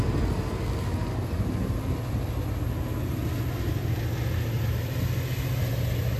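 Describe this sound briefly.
Diesel passenger train at the station.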